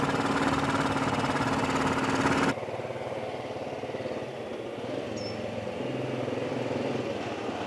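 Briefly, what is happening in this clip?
Motorcycle-and-sidecar engine running as the outfit rides along a lane, with a steady engine note.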